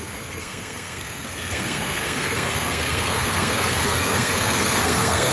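River water rushing over granite rocks through a small cascade, a steady noise that grows louder about one and a half seconds in.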